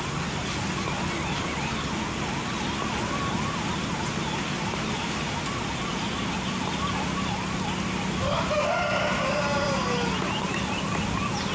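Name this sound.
rooster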